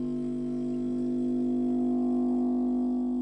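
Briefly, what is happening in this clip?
Electric pump-driven espresso machine running with a steady, even hum.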